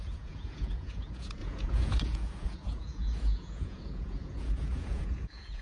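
A single sharp click from a long-nosed gas lighter's igniter, a little before the middle, over a low outdoor rumble. Faint bird chirps come in near the end.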